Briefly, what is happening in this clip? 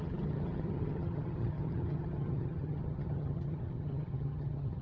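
Heavy truck's diesel engine and road rumble heard inside the cab, steady, as the truck runs slowly down a steep grade.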